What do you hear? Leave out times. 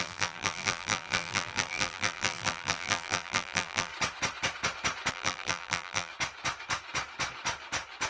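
3D-printed single-cylinder compressed air engine running off a pumped-up plastic bottle.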